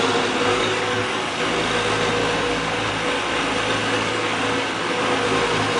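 John Deere skid steer loader's diesel engine running steadily as the machine drives about.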